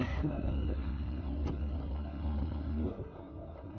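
Motorcycle engine running steadily beneath the rider, a low hum that eases off about three seconds in. A sharp click sounds about one and a half seconds in.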